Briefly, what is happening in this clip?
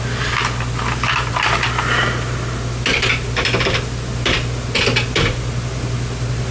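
Phone buttons clicking, about a dozen presses as a number is dialed.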